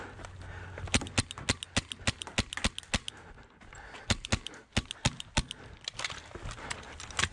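Paintball markers firing: irregular strings of sharp pops, with a lull about three seconds in and thinner shots after about six seconds.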